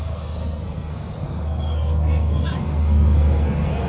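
Low rumble of traffic on a nearby highway, growing louder in the second half, with faint voices.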